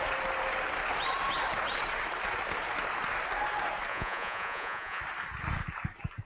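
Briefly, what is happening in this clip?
Wedding guests applauding and cheering.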